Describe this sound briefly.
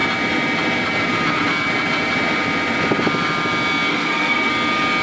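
Helicopter in flight, heard from inside the cabin: a steady drone of engine and rotor with a constant high whine over it.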